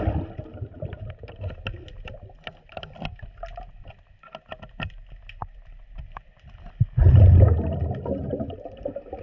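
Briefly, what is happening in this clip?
A diver breathing through a regulator underwater.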